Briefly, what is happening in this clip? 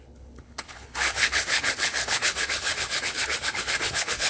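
Hand block-sanding of an aluminum car seat molding: sandpaper on a block rubbed over the metal in quick back-and-forth strokes.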